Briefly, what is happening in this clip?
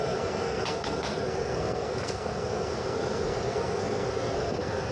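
Large woks of oil bubbling over gas burners, with a steady sizzle and burner noise.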